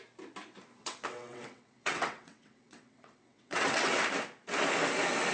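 Ninja blender: a few plastic clicks and knocks as the lid and motor head are set on, then the motor starts a little past halfway, running in a short pulse and then steadily, blending a thick frozen-fruit shake.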